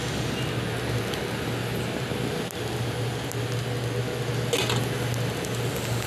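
Steady hum of an induction cooktop's cooling fan under a pot of broth, with a few light clicks and a louder clatter about four and a half seconds in as a glass lid is set on the pot.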